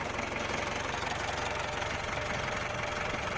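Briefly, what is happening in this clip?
Large farm tractor's diesel engine idling steadily, heard up close beside the engine block.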